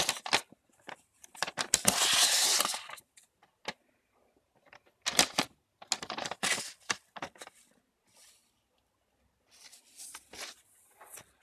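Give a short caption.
Unboxing handling noise: paper and soft wrapping rustling and crinkling in irregular bursts, with occasional sharp clicks from the cable and its plugs.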